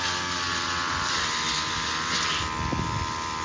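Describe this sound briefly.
Two-stroke backpack brush cutter running at high revs with a steady whine as its line head cuts paddy-bund grass.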